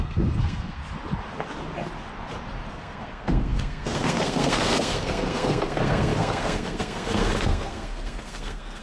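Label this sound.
plastic packaging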